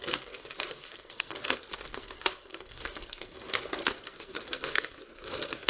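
Thin clear plastic blister tray crinkling and crackling with many irregular sharp clicks as an action figure is pried out of its moulded slot.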